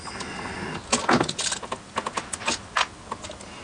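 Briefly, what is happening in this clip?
Handling noise from wiring a GFCI receptacle: irregular clicks, taps and small rattles of copper wires and the plastic receptacle body being worked by hand.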